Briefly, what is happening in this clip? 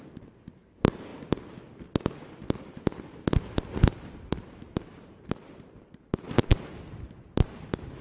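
Fireworks display.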